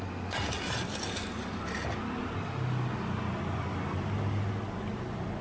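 A metal spoon knocks once against the clay curry pot about half a second in, followed by a few lighter scrapes as a piece of thick-gravied beef is lifted out, over a steady low rumble.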